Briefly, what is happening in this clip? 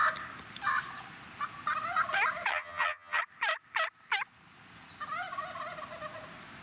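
Merriam's wild turkey gobbling from its roost in a tree: several rapid, rattling gobbles one after another.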